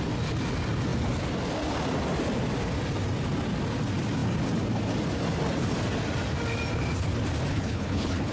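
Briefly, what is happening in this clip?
A train passing close by with a steady, loud rumble of wheels on rail and a clickety-clack over the joints.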